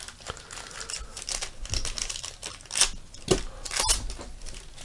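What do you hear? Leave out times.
Foil trading-card pack of Panini Absolute Football being torn open by hand.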